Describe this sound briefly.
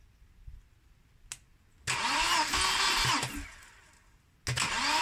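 Four-cylinder engine of a turbo Volvo being turned over by its starter motor in two bursts.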